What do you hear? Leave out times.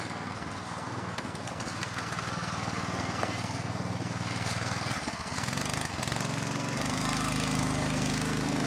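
Off-road go-kart buggy's small 9 hp engine running hard, its pitch rising and falling as it revs up and eases off while the kart drives along a dirt trail.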